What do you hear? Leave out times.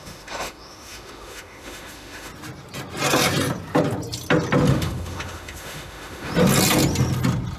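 Irregular knocks, scrapes and clunks of an old car radiator being shifted about and lifted up out of the engine bay.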